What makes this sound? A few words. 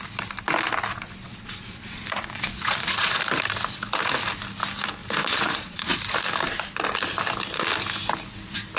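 dirt crumbling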